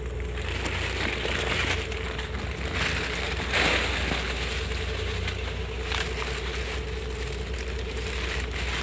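Footsteps crunching through dry leaf litter and brushing past undergrowth on a steep forest trail, with a few louder scuffs in the middle.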